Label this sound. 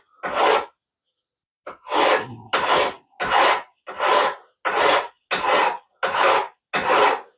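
metal file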